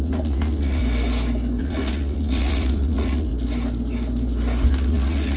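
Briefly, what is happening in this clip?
Pancakes sizzling quietly in a nonstick frying pan over a steady low hum.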